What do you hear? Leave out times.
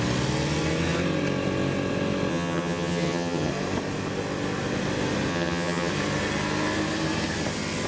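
Piaggio MP3 400 scooter's single-cylinder engine pulling hard at full throttle from a standing start.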